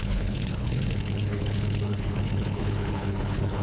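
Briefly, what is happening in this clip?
Castlegarden XT190HD lawn tractor's engine running steadily while it mows.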